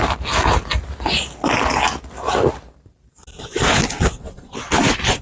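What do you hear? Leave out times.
Black plastic bubble-wrap packaging being pulled and torn open by hand: irregular crinkling and tearing of plastic in short bursts, with brief pauses between.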